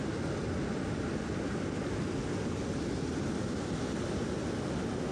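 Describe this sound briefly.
Fast mountain river rushing as white water over boulders.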